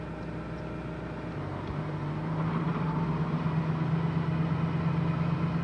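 Range Rover engine heard from inside the cabin while driving through snow; about one and a half seconds in its note steps up and grows steadily louder as it accelerates.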